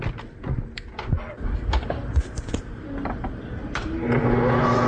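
Clicks and knocks as a stainless-steel bowl is fitted onto a Cooklee stand mixer and its head is lowered. Then, about four seconds in, the mixer's motor starts and runs steadily, beating the cake batter.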